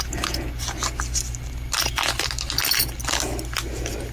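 Small plastic zip-top bags of beads and charms crinkling and clicking as a hand picks through them, with a burst of crackles in the middle.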